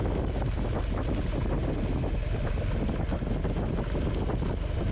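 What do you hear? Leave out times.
KTM 390 Adventure's single-cylinder engine running as the motorcycle rides along, with heavy wind noise on the microphone.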